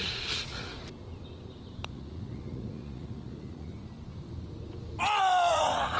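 A putter strikes a golf ball once with a light click about two seconds in, over a low steady rumble. Near the end a man lets out a long, loud cry as the putt only just misses the hole.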